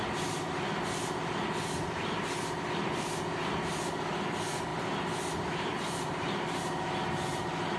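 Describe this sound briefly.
Automatic platen die-cutting machine running.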